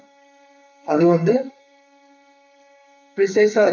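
A man's voice speaking briefly about a second in and again near the end, with a faint steady electrical hum carrying through the pauses between.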